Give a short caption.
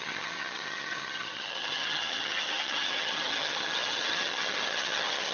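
Bachmann OO gauge Iron Arry and Iron Bert model diesel locomotives running along model railway track, a steady electric motor whine with wheels rolling on the rails.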